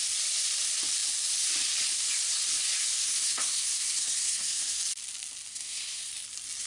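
Chopped spinach, onion and garlic sizzling in ghee in a nonstick pan while being stirred with a silicone spatula, with a few light scrapes and taps of the spatula. The sizzle drops suddenly to a quieter level about three-quarters of the way through.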